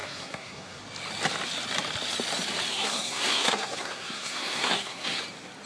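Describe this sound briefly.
Snow crunching and scraping in uneven bursts.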